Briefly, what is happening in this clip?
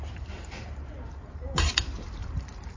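Metal chopsticks stirring and lifting noodles in broth in a metal bowl.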